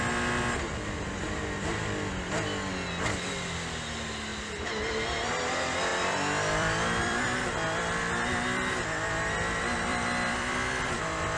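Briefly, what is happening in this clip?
Supercharged V6 engine of a Revolution SC500 race car heard onboard at racing speed.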